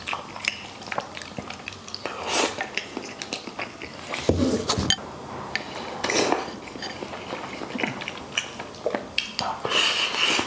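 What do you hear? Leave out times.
A person eating braised beef trotter and rice: wet chewing, lip smacks and slurps, with wooden chopsticks clicking against the rice bowl.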